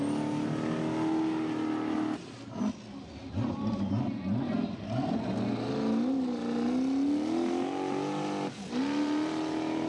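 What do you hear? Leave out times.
Turbocharged LS1 V8 of a Formula Offroad buggy running at hard throttle, its note surging up in repeated rising revs and dropping sharply as the throttle is lifted and reapplied while the paddle tyres spin in loose sand.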